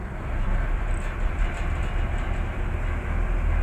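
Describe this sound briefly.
Boat's engine running steadily with a deep hum and water noise.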